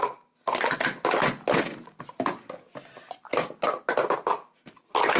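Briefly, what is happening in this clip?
Plastic Speed Stacks cups clattering in quick runs of clicks and knocks as they are stacked up and down in a cycle stack.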